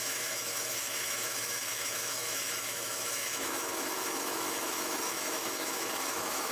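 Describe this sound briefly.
Drill press running steadily while its bit cuts holes through a steel mounting plate.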